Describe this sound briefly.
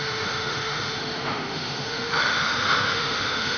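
Dental suction hose hissing steadily at the patient's mouth.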